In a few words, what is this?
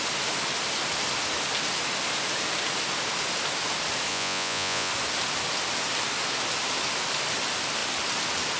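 rain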